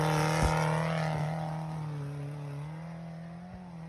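Small off-road 4x4's engine held at steady revs while its wheels spin in mud and it pulls away, the sound fading steadily as the vehicle drives off.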